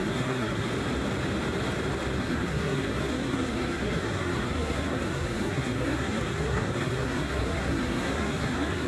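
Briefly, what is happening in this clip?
A DHC8-Q400 turboprop's Pratt & Whitney PW150A engines and six-blade propellers heard from inside the cabin, running at steady taxi power as the airliner rolls along the runway. The drone holds even throughout, with no run-up to takeoff power.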